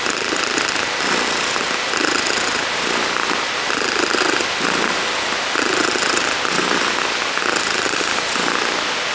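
A domestic tabby cat purring softly close up, the purr swelling and easing in rounds about every two seconds as it breathes in and out.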